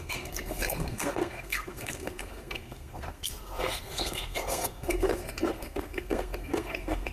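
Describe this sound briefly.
A person eating mutton curry and rice by hand close to the microphone: chewing and biting, with many short sharp crunches and smacks throughout.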